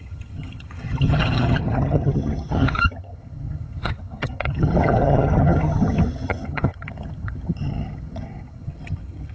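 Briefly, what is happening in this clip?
Muffled underwater noise from a submerged camera.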